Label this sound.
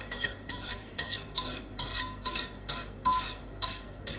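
whisk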